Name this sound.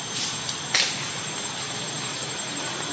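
insects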